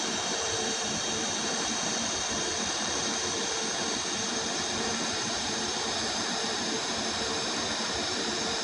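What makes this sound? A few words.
TIG welder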